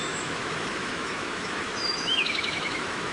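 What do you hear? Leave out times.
A stream running steadily.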